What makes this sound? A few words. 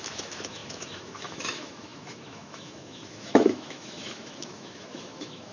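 animal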